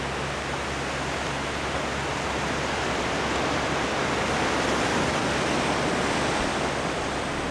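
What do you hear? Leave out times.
Ocean surf breaking and washing on a sandy beach: a steady rushing noise.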